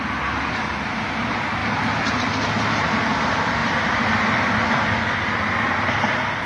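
Road traffic: a vehicle passing on the street, a steady rumble that builds from about two seconds in and eases near the end, with a few faint high ticks partway through.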